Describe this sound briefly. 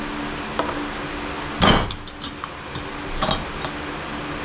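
Metal parts of a Stihl 015L chainsaw engine being handled and set down on a workbench.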